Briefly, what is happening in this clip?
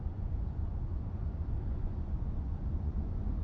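Wind buffeting the microphone as a steady low rumble, over lapping shallow river water.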